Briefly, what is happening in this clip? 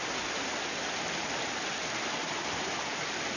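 Small mountain brook rushing steadily over rocks and little cascades.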